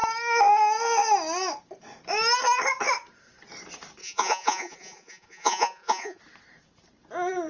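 A young child's high-pitched wavering cry held for about two seconds, then a shorter rising cry, followed by a run of several coughs in the second half.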